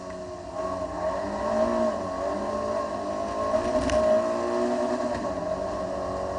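Citroën AX GTI's four-cylinder engine heard from inside the car, running hard round a race circuit, its pitch wandering up and down with the throttle.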